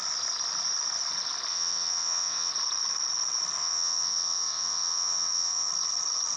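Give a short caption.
Automatic coffee machine's steam milk frother frothing milk into a glass: a loud, steady high hiss.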